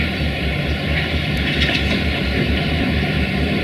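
Locomotive standing and running with a steady low throb that pulses about four times a second. A few faint clicks come near the middle.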